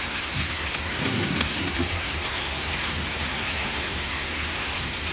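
Bitter melon, okra and onion sizzling steadily with fine crackling in a hot frying pan as they are stir-fried with a spatula.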